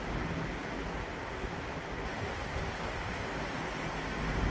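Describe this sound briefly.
Wind buffeting the microphone in a stiff breeze.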